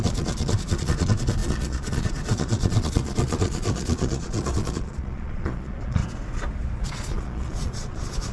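A cut-down pencil rubbing and scratching along the edge of a car badge through paper transfer tape, marking its outline: dense, rapid scratching for the first half, then shorter separate strokes. A low steady hum lies underneath.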